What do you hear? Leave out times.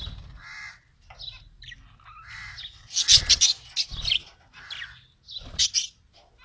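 A mixed aviary flock of zebra finches, budgerigars and a cockatiel chirping and calling over one another in a constant stream of short calls.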